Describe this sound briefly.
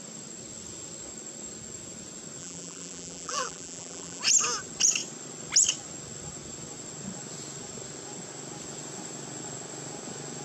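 Outdoor ambience.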